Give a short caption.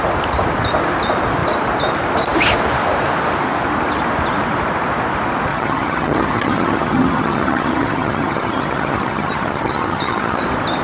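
A fishing rod cast.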